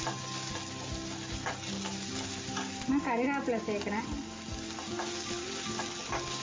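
Chopped onions and green chillies frying in oil in a stainless steel kadai with a steady sizzle, stirred with a wooden spatula that clicks and scrapes against the steel.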